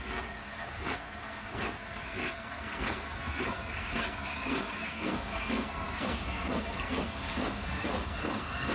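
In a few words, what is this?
steam locomotive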